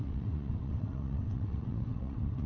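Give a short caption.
Cabin drone of an ATR 42-600's twin turboprop engines and propellers in flight: a loud, steady low hum.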